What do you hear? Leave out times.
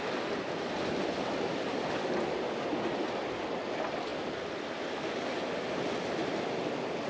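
Ocean surf washing on the beach: a steady rush of noise that swells and eases gently.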